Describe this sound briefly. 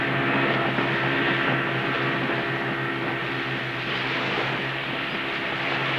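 Outboard motor of a small open fishing boat running steadily under way, with water and hull rush over the engine drone.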